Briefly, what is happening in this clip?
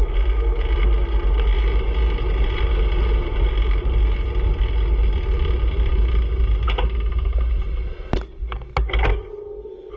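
Steady wind rumble on a handlebar-mounted camera's microphone, mixed with road and tyre noise from a bicycle riding along a street.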